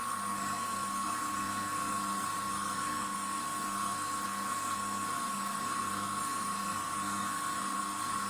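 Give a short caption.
Boxford 190VMCi CNC milling machine cutting a step in metal with an end mill, its spindle running with a steady high whine and a low regular pulsing beneath.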